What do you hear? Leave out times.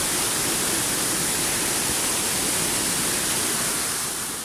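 Steady rush of water spilling over a small concrete weir as a waterfall.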